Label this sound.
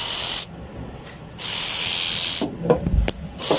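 electric motor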